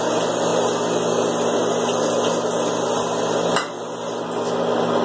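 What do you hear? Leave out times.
Steady hum and rush of a small electric motor, running evenly.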